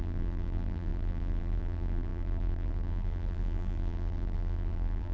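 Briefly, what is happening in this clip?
Steady low drone of a Troller 4x4's engine and road noise, heard from inside the vehicle as it drives slowly.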